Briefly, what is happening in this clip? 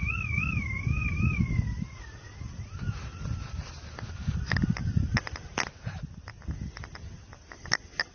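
Gusts of wind buffeting the microphone in a low, uneven rumble.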